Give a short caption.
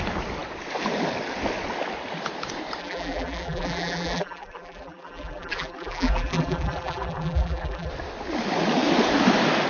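Small sea waves washing and splashing in the shallows around a wading angler, rising and falling.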